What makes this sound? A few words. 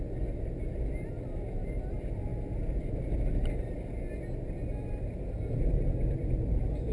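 car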